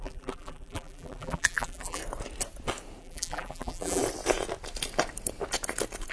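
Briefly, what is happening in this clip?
Close-miked crunching, biting and wet chewing of whole shrimp in their shells, soaked in chili sauce: many short, irregular crunches and clicks.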